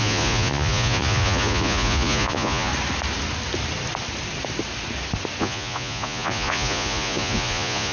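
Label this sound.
rain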